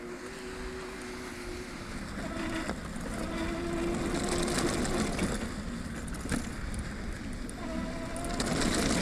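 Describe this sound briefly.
An electric bicycle ridden fast on a dirt path.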